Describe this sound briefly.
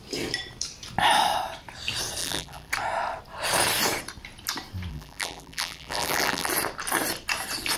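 A person eating soup dumplings with chopsticks: irregular slurps of hot broth and chewing, close to the mouth.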